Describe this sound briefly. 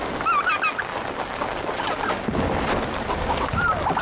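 Turkeys calling again and again in short, high-pitched yelps and chirps, over the steady hiss of falling rain.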